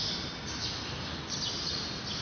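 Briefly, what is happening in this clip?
Small birds chirping.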